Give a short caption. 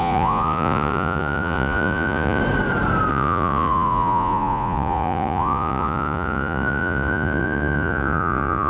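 Steady heavy-truck engine and road noise.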